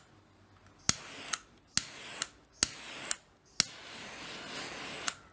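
Handheld butane blowtorch fired in five short bursts: each starts with a sharp ignition click, hisses with its flame, and shuts off with another click. The first four bursts last about half a second each, and the last runs for about a second and a half.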